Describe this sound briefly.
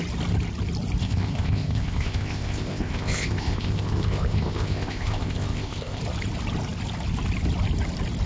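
Kayak under way on its electric trolling motor: a steady low hum with water rushing and trickling along the hull.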